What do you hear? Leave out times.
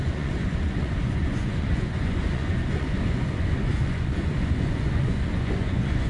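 A freight train of brand-new BOXNHL open wagons rolling past: a steady rumble of steel wheels on the rails with clickety-clack over the rail joints.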